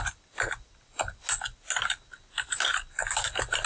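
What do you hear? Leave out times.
Typing on a computer keyboard.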